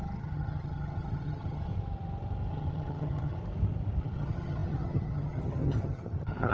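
Motorbike engine running steadily while riding, a low rumble with a faint slowly wavering whine over it. A brief loud burst of noise comes about a second before the end.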